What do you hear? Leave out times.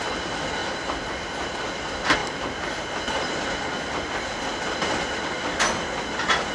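Empty freight hopper wagons rolling past on the rails.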